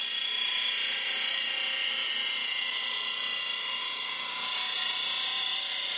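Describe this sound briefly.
Steel lawn tractor mower blade being ground on the finer-grit wheel of a Jet bench grinder.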